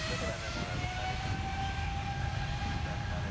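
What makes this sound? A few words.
jet airliner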